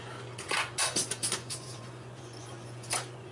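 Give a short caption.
Plastic magnetic building tiles clacking against each other and on a tabletop as a toddler handles them.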